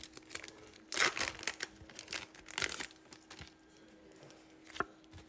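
Foil Pokémon card booster pack being torn open, its wrapper crinkling and crackling in irregular bursts, loudest in the first half, followed by quieter handling of the cards with one sharp click near the end.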